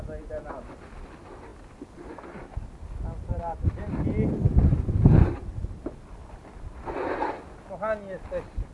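Indistinct voices of people talking at a distance, with wind rumbling on the microphone. The loudest moment is a gust of wind about four and a half seconds in.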